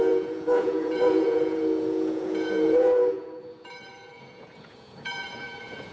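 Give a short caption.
Steam locomotive No. 40's whistle blowing a long chord blast.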